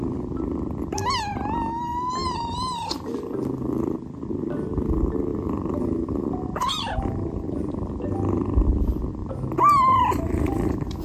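Kitten purring steadily and close up, with three high-pitched kitten mews over it: one long, drawn-out mew starting about a second in, then two short ones near the middle and about nine and a half seconds in.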